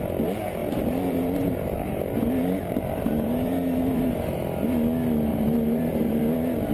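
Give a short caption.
Dirt bike engine being ridden on a trail, the revs rising and falling over and over as the rider works the throttle.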